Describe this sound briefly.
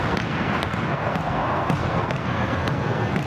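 Basketball being dribbled on a hardwood gym floor: irregular sharp bounces over a dense, echoing background.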